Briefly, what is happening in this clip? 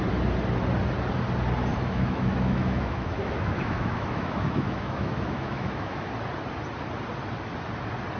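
Diesel-electric locomotive running as it approaches slowly with a passenger train.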